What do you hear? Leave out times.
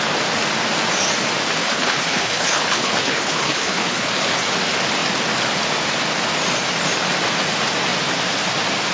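Steady rain falling, an even hiss that holds the same level throughout, with a few faint high ticks of single drops.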